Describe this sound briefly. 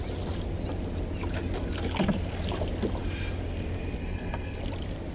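A long pole being worked over the side of a small wooden canoe, with water sounds, a steady low wind rumble and a few knocks.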